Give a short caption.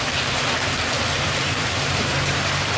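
Steady rain falling, a continuous hiss of drops with a few louder drip ticks, and a faint low drone underneath.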